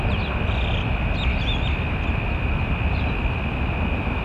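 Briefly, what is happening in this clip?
Low, steady rumble of diesel freight locomotives heard from a distance, with a constant high-pitched drone and scattered bird chirps over it.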